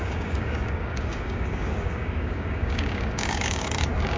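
Portable twin-tub washing machine running its spin cycle, a steady low mechanical hum, with a short scratchy rasp about three and a half seconds in as the spin-timer knob is handled.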